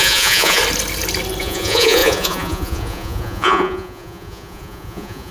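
Water poured from a jug into a steel pressure cooker, splashing onto pieces of meat, with a couple of sharper splashes before the pouring stops about three and a half seconds in.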